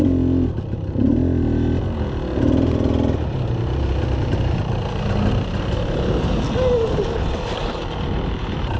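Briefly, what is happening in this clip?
Enduro dirt bike engine revving in repeated throttle bursts, its pitch rising and falling as the rider works the throttle over rough ground.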